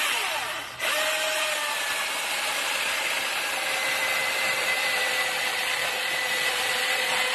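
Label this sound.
chainsaw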